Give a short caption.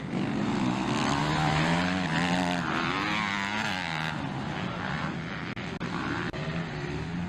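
MX2 motocross bike engines racing, revving up hard and easing off again and again, the pitch sliding up and down with each throttle change.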